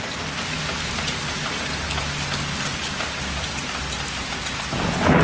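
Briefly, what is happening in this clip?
Steady rain falling.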